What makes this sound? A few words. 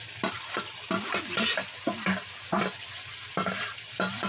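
frying pan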